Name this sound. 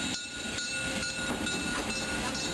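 steam train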